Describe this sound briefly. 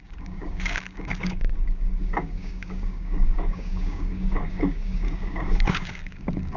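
Bow wave rushing along the hull of a Leisure 17 bilge-keel sailboat under sail, with spray splashing repeatedly over a camera mounted at the waterline and a steady low rumble of wind on the microphone.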